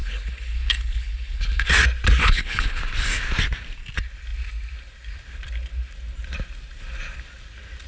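Skis scraping and hissing over packed snow on a downhill run, with wind rumbling on the GoPro's microphone. A louder cluster of scrapes and knocks comes about two seconds in.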